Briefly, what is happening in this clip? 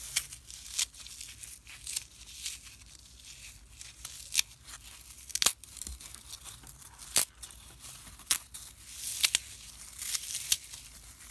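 Dry, unsoaked green floral foam crushed and broken apart by hand: dense, irregular crunching with many sharp crackles.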